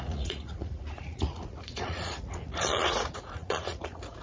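Close-miked eating sounds from a mouthful of oily fish curry: wet lip smacks and chewing clicks, with a short airy burst about three seconds in.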